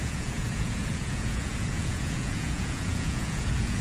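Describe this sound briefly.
Mountain stream torrent rushing over boulders.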